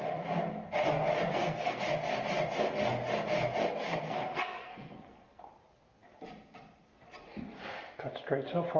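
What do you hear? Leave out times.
Japanese Ryoba pull saw cutting down the cheek of a half-lap joint with its rip-tooth edge, in runs of quick, even strokes.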